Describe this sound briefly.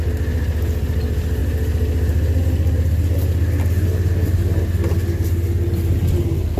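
Small off-road vehicle engine running steadily at a low, even speed.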